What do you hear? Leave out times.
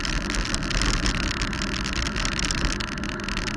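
Wind rushing over the camera microphone, with tyre noise on the road surface, during a fast bicycle descent.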